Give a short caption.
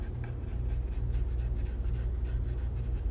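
Colored pencil scratching across paper in repeated short shading strokes, over a steady low hum.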